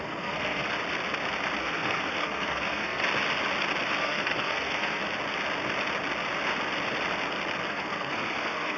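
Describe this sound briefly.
Heavy rain falling on a car's roof and windshield, heard from inside the car as a steady hiss.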